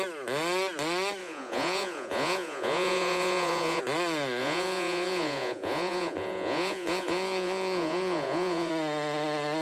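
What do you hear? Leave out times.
McCulloch SP81 two-stroke chainsaw cutting through a big log, its engine running hard at high revs with the pitch dipping and climbing again and again as the chain bites into the wood.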